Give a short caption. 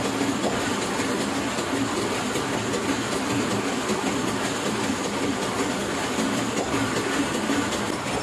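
Heidelberg offset printing press running, a steady dense mechanical clatter.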